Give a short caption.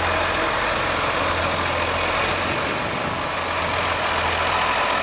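John Deere 7810 tractor's six-cylinder diesel engine running steadily with a deep engine note.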